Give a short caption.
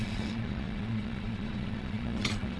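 Steady hum and hiss of a lampworking bench torch burning, with glass rods being worked in its flame.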